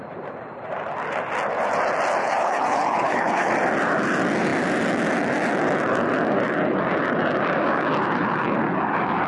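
F-15E Strike Eagle's twin Pratt & Whitney F100 turbofan engines at takeoff power as the jet climbs out: a loud, steady jet roar that swells about a second in and cuts off suddenly at the end.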